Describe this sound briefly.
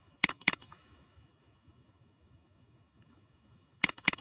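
Computer mouse clicking.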